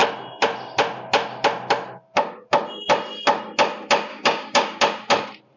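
Hammer blows on the metal cup in the clutch housing of a VST Shakti 130 DI power tiller, knocking the lower cup loose to remove it. Sharp, ringing metal-on-metal strikes about three a second, in two runs with a short break in the middle, stopping about five and a half seconds in.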